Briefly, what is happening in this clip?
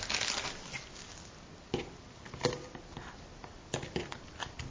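Close-up food-handling sounds from assembling mini tiramisu.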